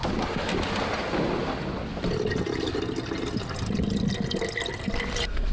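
Water pouring in a steady stream from the spigot of a plastic water jug into an enamel coffee percolator. It stops abruptly about five seconds in.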